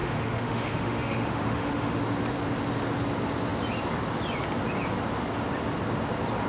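Outdoor ambience: a steady low rumble and hum with a few short, high bird chirps in small clusters, and a faint high-pitched pulsing trill behind it.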